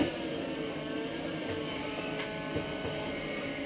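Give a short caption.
iRobot Scooba 230 robotic floor mop running: a steady motor whir with several faint tones that waver slightly. A few short sharp clicks sound over it.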